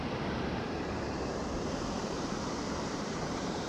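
Steady rush of churning white water in the river just below the platform, loud and unchanging.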